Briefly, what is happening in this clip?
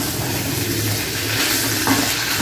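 Boiled black chickpeas frying with onion and tomato in a metal kadai, sizzling steadily as a perforated metal spatula stirs them, with a few sharp clicks of the spatula striking the pan.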